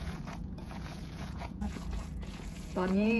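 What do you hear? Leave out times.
A hand in a disposable plastic glove mixing and kneading raw gyoza filling of pork mince and chopped cabbage in a glass bowl: soft, irregular squishing of the wet mince and rustling of the plastic glove.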